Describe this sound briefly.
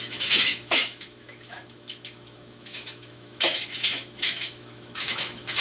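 Stainless steel pinwheels clinking and clattering as they are handled and set down on a workbench.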